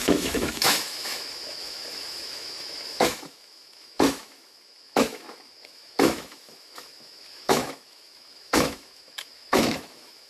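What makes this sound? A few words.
machete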